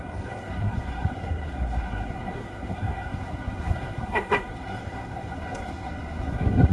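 Fire engine's motor running steadily to drive its water pump, with a constant mid-pitched whine over a low rumble. A short double horn toot comes about halfway through, and a low thump comes near the end.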